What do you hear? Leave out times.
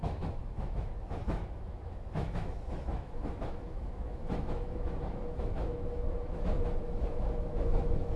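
Meitetsu 4000 series electric commuter train running between stations, heard from inside the car.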